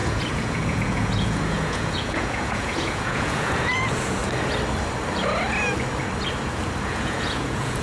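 Stray tabby-and-white cat making a couple of faint, short mewing calls about halfway through while its head is being stroked.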